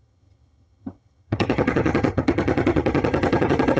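Soft-faced mallet striking the handle of a Stanley Bailey bench chisel to chop into an MDF panel: one light tap about a second in, then a fast, even run of blows from about a second and a half on.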